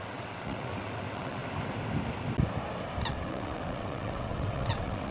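Steady rushing of a 25 hp AquaMaster floating fountain's spray falling back onto the lake. A bird gives a short high call twice in the second half.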